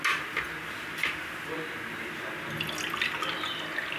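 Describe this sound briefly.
Thick watermelon milkshake poured from a mixer-grinder jar into drinking glasses, a steady liquid pour.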